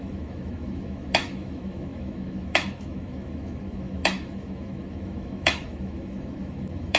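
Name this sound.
metronome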